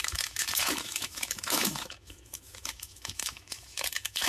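A 2022 Donruss baseball card pack's foil wrapper being torn open at the top and crinkled by hand: sharp crackling, busiest in the first two seconds and again near the end.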